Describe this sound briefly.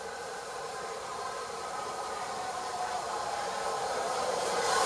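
SR Merchant Navy class steam locomotive 35028 Clan Line, a three-cylinder Pacific, hauling a train of Pullman coaches.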